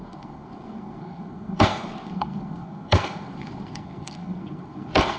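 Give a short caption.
Hatchet chopping into a dead fallen tree trunk.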